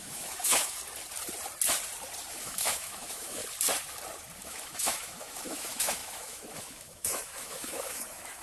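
Shallow pond water splashing about once a second as a bamboo basket fish trap (polo) is plunged down into it again and again while wading, the way polo fishing searches the pond bottom for fish.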